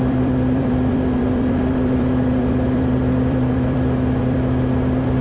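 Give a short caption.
Steady drone of a Beechcraft King Air's twin PT6A turboprop engines and propellers, heard inside the cockpit: an even hum with several held tones that doesn't change.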